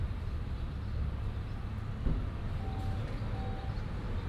Sec., Tailin Rd., Taishan Dist. - Traffic sound
bird sound, Traffic sound